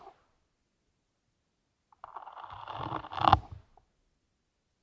Mont-Saint-Guibert, Belgique - Famished snail eating
Recording of a famished snail, eating a carrot. This poor snail was completely starving in the garden. I embarked him and I gave him a good carrot. At the beginning, he was extremely afraid, but a few time after, he was so happy of this improvised meal !
What you hear is the radula, the snail tongue, scratching methodically the carrot. It was completely magical to hear him on the first seconds, as this is normally inaudible, I let him eating a banquet ! I named him "Gerard" the Snail ;-)
31 May 2016, ~22:00